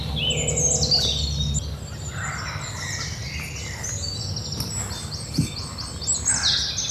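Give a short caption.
Wild songbirds chirping and singing.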